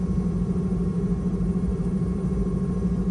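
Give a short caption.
Steady cabin drone inside a Boeing 717-200 airliner.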